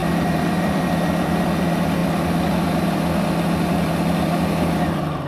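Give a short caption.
Countertop blender running at a steady high speed, puréeing fresh corn kernels into a thick batter.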